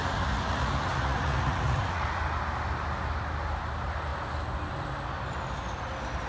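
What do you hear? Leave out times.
Steady highway traffic: the tyre noise of cars and trucks passing at speed.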